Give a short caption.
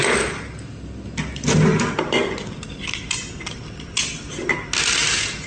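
White plastic wiring fittings, a bulb holder and a square plastic box, handled on a wooden table: a series of sharp knocks and clicks.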